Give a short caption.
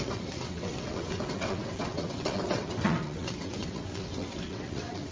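Noodles and vegetables stir-frying in a wok over a gas burner: a steady sizzling hiss, with a metal ladle repeatedly clinking and scraping against the wok as the food is stirred and tossed.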